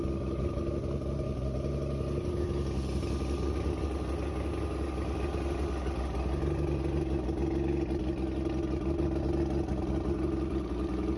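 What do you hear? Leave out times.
Mercury inline-six two-stroke outboard idling steadily, its ignition timing retarded to 9° after top dead centre.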